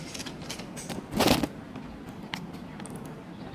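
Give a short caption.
Plastic food packaging crinkling and rustling in irregular bursts, with scattered light clicks and knocks as items are opened and handled.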